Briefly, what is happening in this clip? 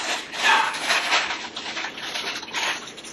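Small plastic packaging being handled and worked open, rustling and crinkling in quiet, irregular strokes.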